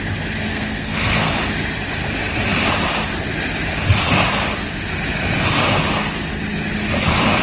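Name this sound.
lake waves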